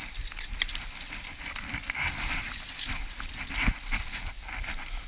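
Mountain bike riding over a rough dirt trail: tyres rolling on the ground, with uneven knocks and rattles from the bike as it goes over bumps. A low rumble of wind and jostling on the microphone runs under it.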